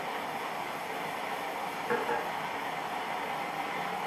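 Gas forge burner running with a steady roaring hiss as the forge heats. A brief, louder sound stands out about two seconds in.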